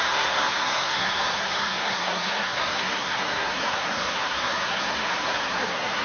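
O-gauge model freight cars rolling past on three-rail track: a steady rolling rush of metal wheels on rail, with a faint low hum underneath.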